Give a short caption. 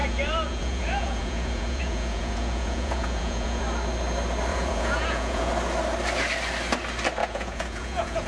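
A steady, loud low hum.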